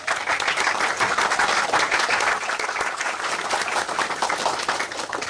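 Audience applauding: many people clapping together in a dense, steady patter that eases off toward the end.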